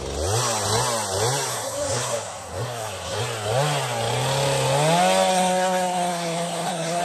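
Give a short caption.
Gas chainsaw cutting through a dead pine log.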